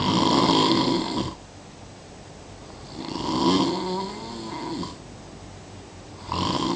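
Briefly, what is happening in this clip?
Steady, rhythmic snoring by a sleeper.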